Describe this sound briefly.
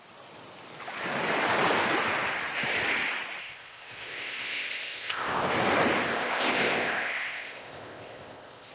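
Small sea waves washing up over a pebble beach.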